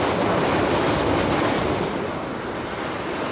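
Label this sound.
ocean waves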